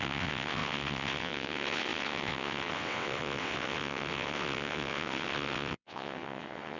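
Sea waves breaking and washing over a rocky, stony shore. The sound cuts out for a moment about six seconds in and comes back quieter.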